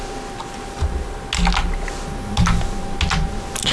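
Typing on a computer keyboard: about half a dozen separate keystrokes, scattered in small clusters through the second half.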